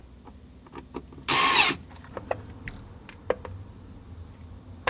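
A cordless drill-driver runs in one short burst of about half a second, roughly one and a half seconds in, tightening a screw that holds the door weather stripping. Light clicks and taps follow.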